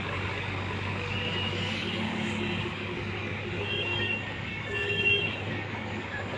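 JCB 3DX backhoe loader's diesel engine running steadily as the machine drives off, a constant low hum.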